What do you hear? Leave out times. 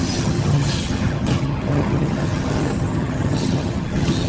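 Steady low rumble of a 25G passenger coach running along the track, heard from inside the carriage.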